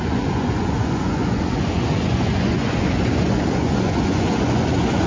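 Heavy surf breaking and washing up a beach, with wind blowing across the microphone: a steady, deep rushing noise.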